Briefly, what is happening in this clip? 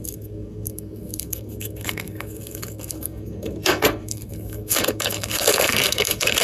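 Sticky slime and a plastic piping bag handled by hand: wet crackles, clicks and pops.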